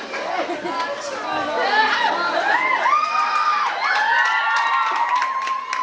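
Audience cheering and shrieking, many high voices overlapping. It swells over the first two seconds, holds loud, and eases off near the end.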